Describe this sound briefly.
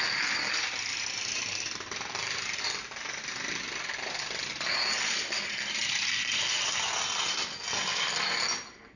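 A long chain of dominoes toppling on a tile floor: a rapid, dense clatter of small falling tiles.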